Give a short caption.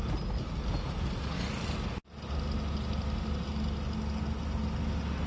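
Container lorry's engine and road noise heard from inside the cab while cruising on a highway: a loud, steady low hum.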